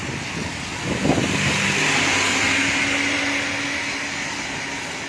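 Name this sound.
vehicle engine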